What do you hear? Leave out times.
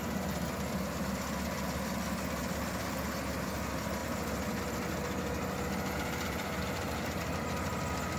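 Kubota KAR90 combine harvester running while it cuts standing paddy: a loud, steady engine drone with a thin steady whine over it.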